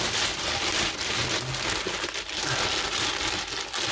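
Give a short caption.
Clear plastic packaging being crinkled and pulled off new golf irons: a continuous crackling rustle, full of short sharp crackles.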